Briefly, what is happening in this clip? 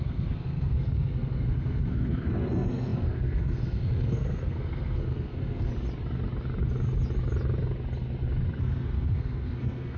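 Twin-turbine Sikorsky S-76C+ air-ambulance helicopter approaching to land.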